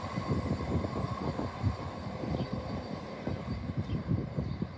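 A train running away down the line, its rumble fading as it recedes, with a faint steady whine and irregular low buffeting throughout.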